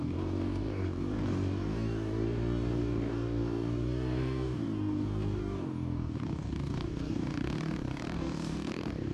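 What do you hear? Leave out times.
Dirt bike engine under the rider, running along a gravel trail.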